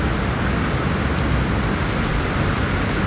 New York City Police Department (NYPD) sirens and car horns honk as a thunderstorm passes through Central Harlem, NYC. Raining and ~70 degrees F. Tascam Portacapture X8, A-B internal mics facing north out 2nd floor apartment window, Gutmann windscreen, Manfrotto Nanopole. Normalized to -23 LUFS using DaVinci Resolve Fairlight.